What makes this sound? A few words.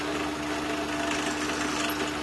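drill press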